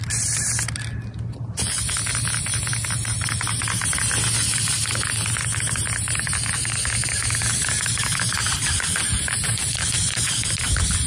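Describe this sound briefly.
Rust-Oleum aerosol enamel spray can hissing a steady stream of fine mist onto a flat tabletop.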